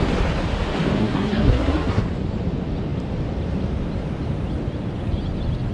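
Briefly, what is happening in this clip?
Surf washing on a beach, mixed with wind buffeting the microphone.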